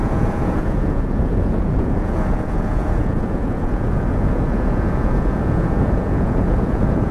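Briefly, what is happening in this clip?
Wind rushing over the microphone of a Yamaha MT-15 cruising at a steady speed, with the single-cylinder engine's steady note underneath.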